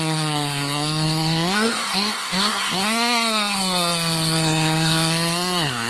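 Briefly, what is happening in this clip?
Dolmar PS-5105 two-stroke chainsaw cutting through an oak log at high revs.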